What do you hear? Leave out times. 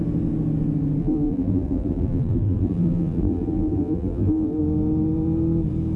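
Superbike engine running under way.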